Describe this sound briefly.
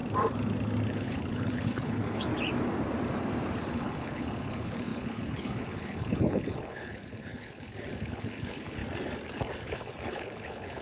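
Road bike being ridden on a rain-wet road.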